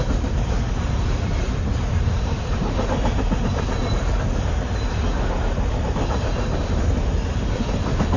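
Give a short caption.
Loaded container cars of a freight train rolling past: a steady rumble of steel wheels on the rails, with faint repeated clicks.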